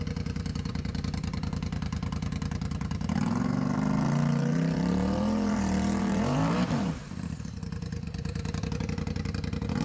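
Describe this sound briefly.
Side-by-side UTV engine revving hard under load as it claws up a steep rock hill, its pitch rising and falling in about five long surges with brief drops off the throttle between them.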